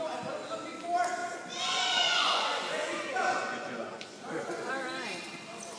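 Children's voices shouting and chattering over one another in a large gymnasium, with one loud, shrill shout about two seconds in.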